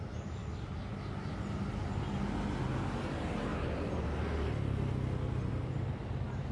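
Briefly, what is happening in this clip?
Road traffic of small motorbikes and scooters running along the street. One vehicle passes close.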